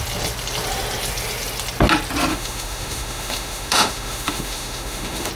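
Butter sizzling faintly in a skillet, with two sharp knocks of a kitchen knife cutting through mushroom onto a plastic cutting board, about one and a half seconds in and again about three and a half seconds in.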